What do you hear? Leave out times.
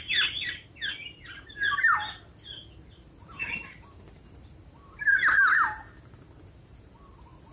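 Black-naped orioles (kepodang) calling.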